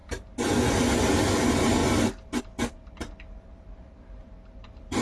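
Marantz SR1040 tuner-amplifier putting out FM static through its speakers as the tuning is stepped up between stations. The hiss comes in bursts: one about a second and a half long near the start, one about half a second long around the middle, and several short ones, with quieter gaps between.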